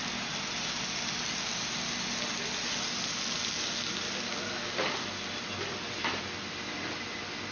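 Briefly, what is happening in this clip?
Steady rushing kitchen noise with a low hum, broken by a few sharp metal clanks of pizza pans and tongs being handled.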